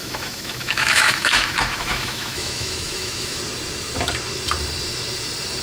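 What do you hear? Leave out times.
Chef's knife chopping large green onions (daepa) on a wooden cutting board.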